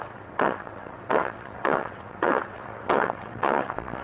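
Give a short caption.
Low steady film-soundtrack hum.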